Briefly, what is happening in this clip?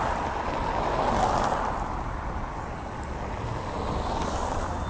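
Road traffic on a busy city square: cars and scooters driving past in several swells, over a steady low rumble of wind buffeting the phone's microphone.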